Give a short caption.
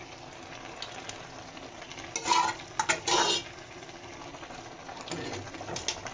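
A metal spoon stirring and scraping in a pot of hot soup as parboiled fish is turned in. The clinks and scrapes against the pot come in bursts.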